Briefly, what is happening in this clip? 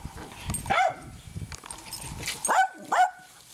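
A Weimaraner puppy and a small black-and-white dog at play.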